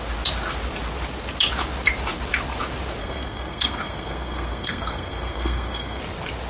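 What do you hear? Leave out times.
A person eating close to the microphone: chewing and biting on scrambled eggs and bacon, with frequent short, sharp clicks at irregular intervals throughout.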